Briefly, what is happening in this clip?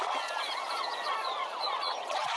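A flock of birds calling, many short overlapping chirping calls at once.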